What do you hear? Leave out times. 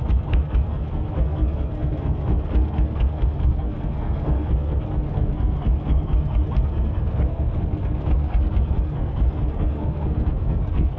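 Fishing boat engine idling, a steady low throb with quick, even pulses.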